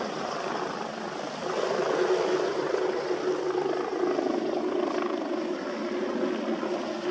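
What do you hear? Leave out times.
Twin-turbine air-ambulance helicopter taking off.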